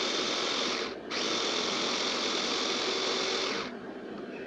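Electric food chopper running, its blade chopping bread pieces into crumbs. The motor stops for a moment about a second in, starts again, and cuts off near the end.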